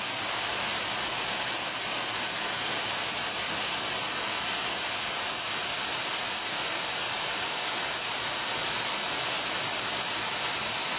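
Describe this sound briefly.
Steady, loud hiss of a coolant spray nozzle blowing onto the spinning tool of a friction stir welding machine as it welds aluminium, with no breaks.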